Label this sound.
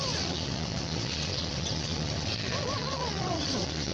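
animal calls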